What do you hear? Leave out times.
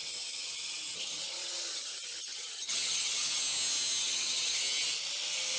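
Angle grinder with a thin cutoff disc cutting a sheet-metal repair panel to size. The motor whines steadily with a hiss of grinding, its pitch dipping and recovering as the disc bites.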